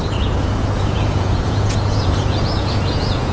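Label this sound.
songbird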